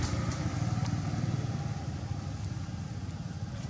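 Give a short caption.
Engine of a passing motor vehicle running steadily, its pitch sliding down and its level slowly fading as it moves away.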